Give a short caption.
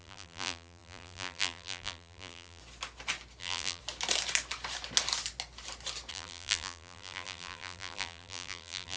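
A small piece of paper being crumpled and rubbed between the hands: dense, fine crinkling and crackling that comes in spells with brief pauses.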